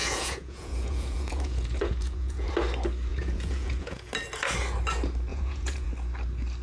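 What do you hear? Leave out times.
A man eating a meal: chewing with mouth sounds, and cutlery clicking against bowls, over a steady low hum.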